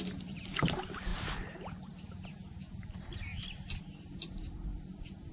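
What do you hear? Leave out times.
Steady high-pitched drone of marsh insects.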